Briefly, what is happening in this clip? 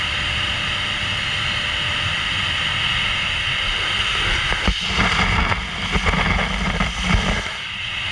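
Dyson vacuum cleaner running loud and steady, heard up close from a camera mounted on the machine, with a strong hissing whine.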